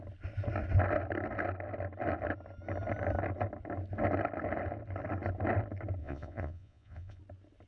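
Rustling and low buffeting from a body-worn action camera while its wearer runs and scrambles over grass, loud for about six seconds and then easing off. A few sharp clicks follow near the end.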